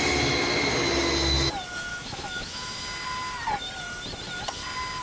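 Skilsaw table saw ripping the edge off a 2x10 board, a loud dense cutting noise over the motor's hum. About one and a half seconds in it stops abruptly and gives way to quieter steady tones that bend up and down in pitch.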